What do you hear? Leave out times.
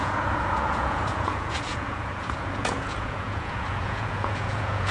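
Tennis rally.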